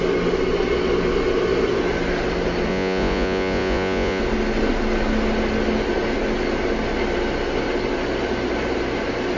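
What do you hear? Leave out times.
Steady droning hiss and hum of a heavily amplified phone recording in a quiet house, the recording that is said to catch an unexplained child's crying from upstairs.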